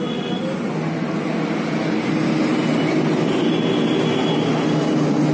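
A vehicle engine running as a steady hum under a haze of noise, growing a little louder toward the end.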